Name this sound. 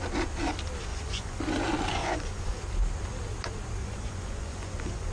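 hive tool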